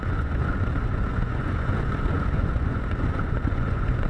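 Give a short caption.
Motorcycle riding along: steady engine and rushing noise.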